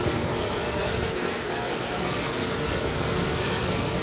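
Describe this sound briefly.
Mainair Blade flex-wing microlight's engine and propeller running steadily, with air rushing past the microphone in a constant drone.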